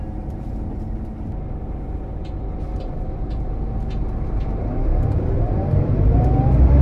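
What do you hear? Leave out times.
Scania Citywide Interurban bus engine and drivetrain heard from on board.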